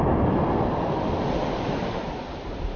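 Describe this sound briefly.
Surf washing up the sand at the water's edge, with wind buffeting the microphone.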